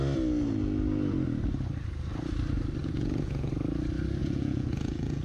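Kawasaki pit bike's small four-stroke single-cylinder engine, heard from on the bike while riding: held at steady revs, it drops off about half a second in and then runs at lower, uneven revs as the throttle is worked.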